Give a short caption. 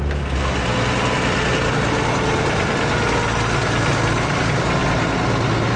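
Case IH tractor's diesel engine running as it pulls a Krampe dump trailer past over dry, dusty dirt, with tyre and gravel noise under the engine hum.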